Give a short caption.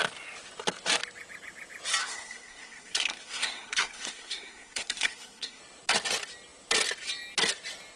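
Steel caliche bar (digging bar) slammed repeatedly into caliche hardpan at the bottom of a planting hole.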